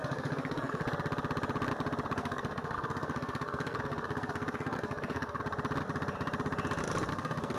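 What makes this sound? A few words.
lawn mower engine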